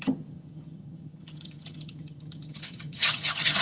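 Foil trading-card pack wrapper being torn open and crinkled, the crinkling building up and loudest in the last second. A single sharp click comes shortly after the start.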